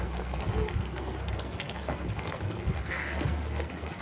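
A flock of sheep milling in a pen, with a steady low rumble under a few faint short calls, the clearest right at the start.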